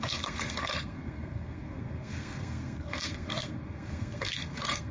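Dry cat treats rattling inside a plastic Friskies Pull 'N Play treat-dispensing toy as it is handled and tipped. The clicks come in three short bursts, about a second apart near the start and twice more in the second half.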